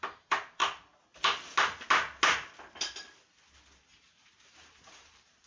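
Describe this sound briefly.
Hammer blows driving nails into wooden boards.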